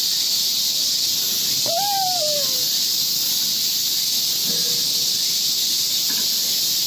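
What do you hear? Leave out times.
Steady high-pitched hiss of an insect chorus.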